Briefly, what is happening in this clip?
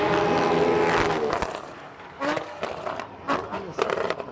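Porsche Cayman GT4 flat-six engines running hard as the cars lap past one after another.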